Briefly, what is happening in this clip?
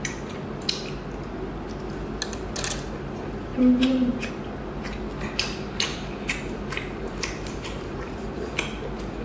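Scattered light clicks and clatter from a bunch of skewered braised abalone being handled, over a steady low hum.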